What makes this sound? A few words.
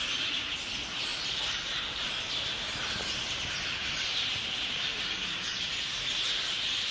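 bird flock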